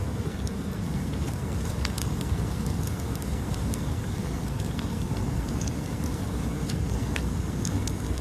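Tempura-battered sushi roll deep-frying in hot oil in a pan: a steady sizzle with scattered small pops and crackles.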